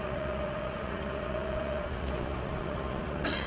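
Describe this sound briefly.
Leyland Lynx single-deck bus heard from inside the saloon while under way: a dense engine and road rumble with a steady whine that sags slightly.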